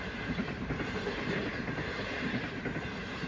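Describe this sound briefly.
The Ghan's stainless-steel passenger carriages rolling past close by, wheels clicking over the rail joints in a steady, regular clickety-clack.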